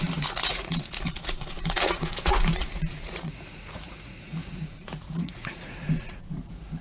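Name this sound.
card pack wrapper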